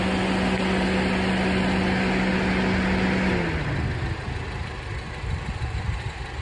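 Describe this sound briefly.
Wind gusting on the microphone.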